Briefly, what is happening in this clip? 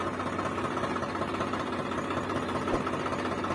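Steady, fast-pulsing mechanical rattle of the DIY mini tractor's motor running, with no change in speed.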